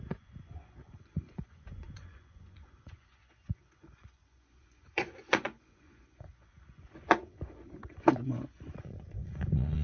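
Hand-work sounds: scissors and small plastic switch parts and wires of an RC speed controller being handled, giving a scattering of soft clicks and knocks with faint rubbing between. The two sharpest clicks come close together about five seconds in.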